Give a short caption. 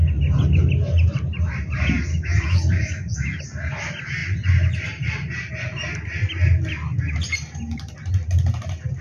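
A crowd of ducklings peeping rapidly and continuously as they jostle to feed from a hand.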